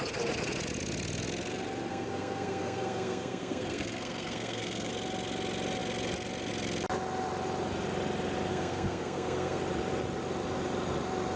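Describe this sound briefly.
Cummins Onan generator's engine, converted from fuel injection to a carburettor, running steadily at governed speed on its first run after a fire-damage rebuild.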